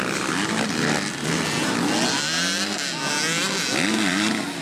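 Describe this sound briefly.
Several off-road dirt bike engines revving up and down over and over as riders pick their way through a rough obstacle section.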